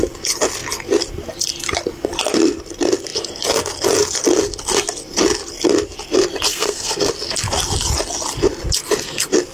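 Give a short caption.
Close-miked crunching and chewing: a person biting into hard, crunchy sweets, bite after bite in bouts with short pauses between them.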